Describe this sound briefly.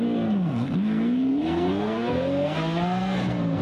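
Lamborghini Aventador's 6.5-litre V12 running at a low steady note.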